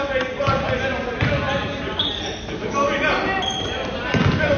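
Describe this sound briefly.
Basketball bouncing on a hardwood gym floor, with players' and spectators' voices echoing in the hall.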